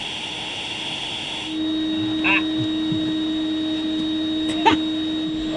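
Homemade bee vacuum, a vacuum cleaner run at half strength pulling air through a hose into a collection bucket, running steadily with a steady hum and rush of air; the tone of the air changes about one and a half seconds in, and there is a short click near the end.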